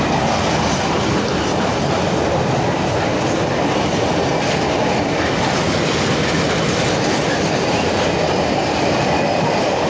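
Freight train wagons rolling past at close range: a loud, steady rumble and clatter of steel wheels on the rails.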